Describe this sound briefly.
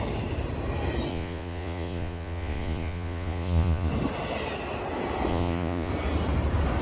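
Double-stack intermodal container train passing close by at speed: a steady rumble with rhythmic clacking of wheels over the rail joints.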